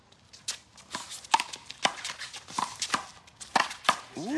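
Handball rally: the ball slapped by gloved hands and smacking off the wall, a quick, irregular series of about a dozen sharp smacks roughly every third to half a second. Near the end a loud "ooh" from the onlookers begins.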